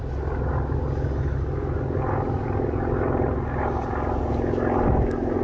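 Nanchang CJ-6's nine-cylinder radial engine and propeller droning steadily as the plane flies past overhead. A brief low thump comes about five seconds in.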